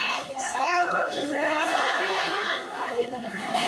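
A room full of voices, women and children talking and calling out over each other, with a high-pitched voice sliding down right at the start.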